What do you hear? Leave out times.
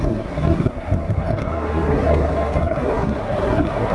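Honda NC750X parallel-twin motorcycle riding along, its engine running under a steady hum with heavy wind buffeting on an on-board microphone that has slipped down.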